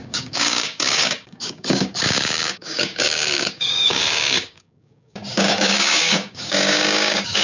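Cordless drill and a Makita 18V impact driver driving screws into pine framing, in a quick series of short bursts as the trigger is squeezed and released.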